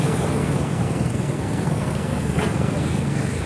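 Steady low rumble of outdoor street background noise.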